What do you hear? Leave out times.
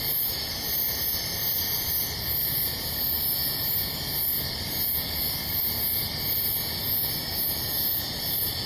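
Night insects chirping in an even, repeating high-pitched rhythm over a steady hiss of microphone noise.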